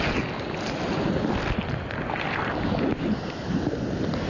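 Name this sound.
ocean waves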